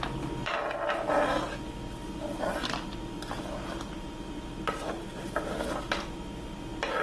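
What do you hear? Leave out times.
Diced onion being scraped with a knife off a wooden cutting board into a plastic bowl: irregular scrapes of the blade across the wood and light taps and clicks as the pieces fall.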